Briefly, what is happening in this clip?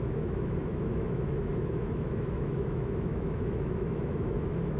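Steady cabin noise inside an Airbus A220 in descent: the rush of air over the fuselage and the hum of its Pratt & Whitney PW1500G geared turbofan engines, deepest in the low end, with a faint steady high tone.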